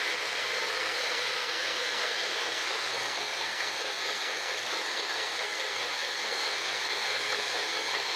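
Magic Bullet personal blender running steadily, its motor spinning the blade through apple, celery and parsley in water and blending them into juice.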